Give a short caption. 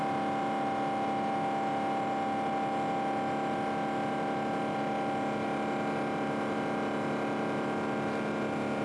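Boeing 777-200ER turbofan engine running in flight, heard from a cabin window seat over the wing. It is a steady rushing noise with one strong steady tone and many fainter steady tones above it, unchanging throughout.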